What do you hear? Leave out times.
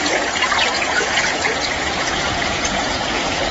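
River water flowing, a faint, steady rush.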